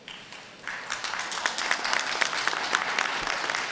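Audience applause: it starts about a second in, a crowd clapping steadily.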